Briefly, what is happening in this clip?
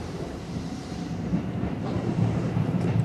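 Seibu 101-series electric train heard from the cab, running slowly alongside a station platform.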